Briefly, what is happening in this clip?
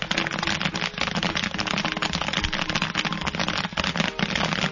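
Popcorn kernels popping fast and densely in a large kettle corn popper, a continuous crackle of pops, while the batch cooks in oil with sugar and sriracha seasoning.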